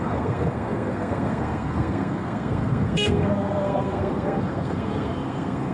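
A short car horn toot about three seconds in, over a steady din of traffic and indistinct voices.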